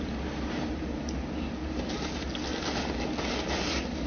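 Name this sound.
paper bag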